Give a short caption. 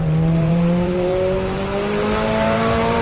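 Turbocharged Toyota 4E-FTE four-cylinder, the rear engine of a twin-engined Starlet, on a full-throttle roller-dyno pull in rear-wheel drive.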